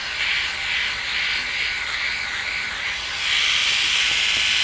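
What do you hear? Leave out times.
Flawless Legs battery-powered electric shaver running, its small motor giving a steady high whirr as its rotary heads are worked over the leg.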